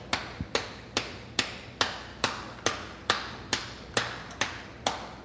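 Hands patting a ball of corn masa flat into a tortilla, palm against dough in an even rhythm of about two and a half wet slaps a second.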